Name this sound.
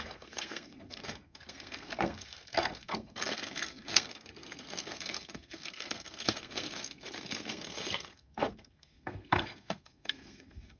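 plastic bag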